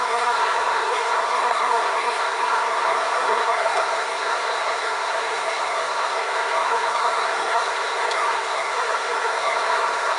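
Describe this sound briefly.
A steady machine drone, like a motor running without change, with several held tones that waver slightly in pitch.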